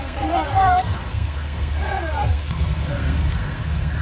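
A toddler's short vocal sounds, gliding and falling in pitch, in the first second and again about two seconds in, over a steady low rumble.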